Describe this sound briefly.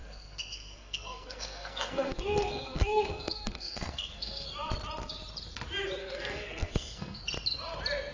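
A basketball bouncing on the hardwood court floor, heard as a series of irregular sharp knocks, with faint voices of players calling out on the court.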